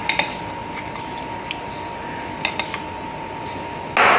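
A few faint light clicks of a spoon against a bowl as ginger-garlic paste is tipped into a glass mixing bowl, then about four seconds in two loud, sharp clinks of kitchen bowls being handled. A faint steady hum sits underneath.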